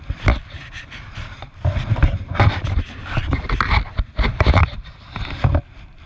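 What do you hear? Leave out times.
A child's red plastic toy snow shovel scraping and scooping snow, mixed with snowsuit fabric rubbing and knocking against the camera the child wears.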